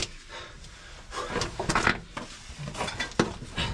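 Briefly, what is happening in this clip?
A person crawling on his stomach through a tight cave squeeze: body and clothing scraping and rubbing over clay and rock in irregular scuffs and knocks.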